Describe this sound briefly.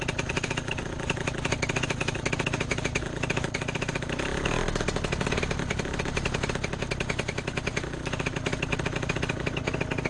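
Paramotor engine running steadily on the pilot's back, with a fast, even firing rhythm and no revving.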